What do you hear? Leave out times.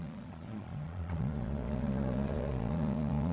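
Cummins L10 inline-six turbo diesel in a 1987 Ford L9000, heard through 6-inch straight-piped stacks as the truck accelerates through the gears. The exhaust note climbs in pitch, drops away briefly at each shift and climbs again.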